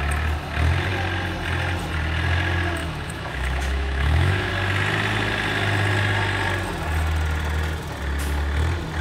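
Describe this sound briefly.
Compact wheel loader's engine running as it clears snow, the engine note rising and falling as it moves and pushes, with a few knocks.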